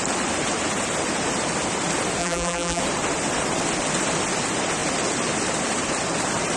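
Fast, shallow mountain river rushing over rocks, a steady loud rush of white water.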